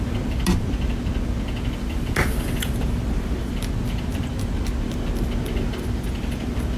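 Two sharp taps of a fingertip on the recording phone, about a second and a half apart, followed by a few faint ticks over a quiet room hum.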